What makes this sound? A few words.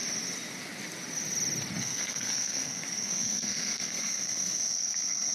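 bird flock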